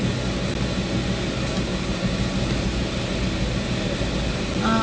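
Steady low hum of background room noise, with no distinct handling sounds; a short held tone starts near the end.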